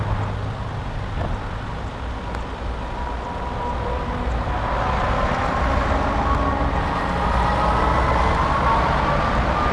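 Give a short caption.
Chrysler 200 retractable hardtop's power top mechanism running as the roof rises, sped up to double speed: a motor whine that climbs slowly in pitch over a low hum.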